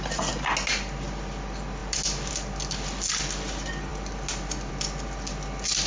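Dry, papery garlic skins crackling and rustling as cloves are peeled by hand, with a small knife picking at them. The crackles come in short, scattered bursts.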